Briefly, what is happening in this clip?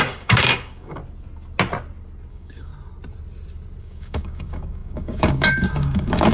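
Jars and containers on a pantry shelf being handled and set down.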